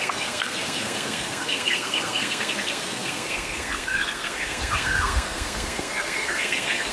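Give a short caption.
A partridge calling.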